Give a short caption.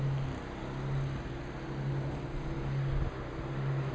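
An engine running.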